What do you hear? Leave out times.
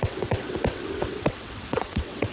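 Stylus tip tapping and clicking on a tablet screen while writing out words by hand.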